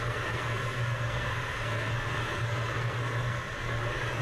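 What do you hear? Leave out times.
Yamaha DT175 single-cylinder two-stroke dirt bike being ridden at a steady, even pace, its engine running with a constant noisy rush over it.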